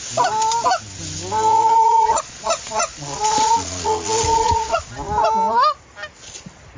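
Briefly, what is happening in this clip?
Canada geese honking and clucking.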